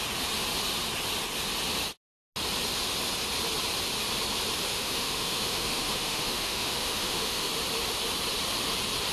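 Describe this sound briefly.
Steady rushing and splashing of a small rainy-season waterfall cascading down a rock face in full monsoon flow.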